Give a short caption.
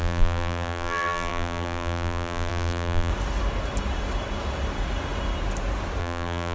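Steady low background rumble with a faint constant hum.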